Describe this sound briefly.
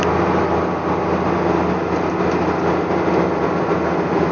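Volvo Olympian double-decker bus at speed, heard from inside the cabin: its diesel engine drones steadily over road noise, with small rattles from the body.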